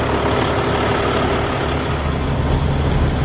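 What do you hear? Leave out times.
Heavy Volvo FH semi-truck's diesel engine running as the rig pulls out slowly and turns.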